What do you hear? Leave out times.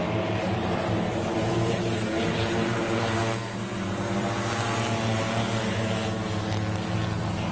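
A pack of mini-speedway motorcycles racing.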